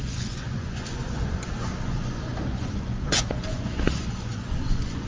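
A few brief brush strokes of a broom sweeping leaves on pavement, over a steady low rumble.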